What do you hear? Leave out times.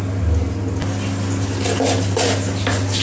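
A spatula knocks against a nonstick kadhai of masala gravy.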